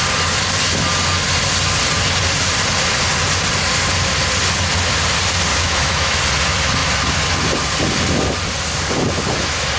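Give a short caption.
Shantui DH17C2 crawler bulldozers' diesel engines running steadily as they push earth.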